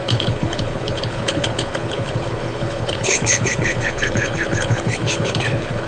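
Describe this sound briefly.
Scattered, irregular computer mouse clicks and keyboard key presses over a steady low hum.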